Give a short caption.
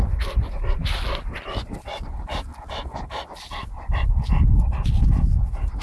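Chow chow panting close to the microphone, with scattered rustles and knocks.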